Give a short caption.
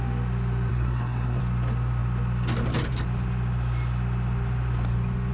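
Backhoe loader's diesel engine running steadily with a regular pulse in its note, with a few sharp knocks scattered through as it works.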